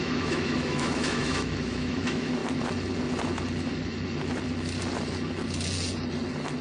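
A steady low engine-like rumble with a few sharp clicks scattered through it.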